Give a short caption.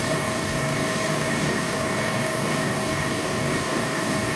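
A machine running steadily: a constant mechanical noise with several unchanging high whining tones over it.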